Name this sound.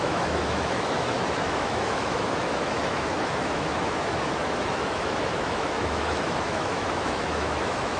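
wind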